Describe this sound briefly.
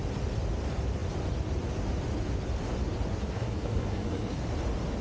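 Dry Falls, a waterfall on the Cullasaja River, pouring down a few metres away: a steady, unbroken rushing roar of falling water.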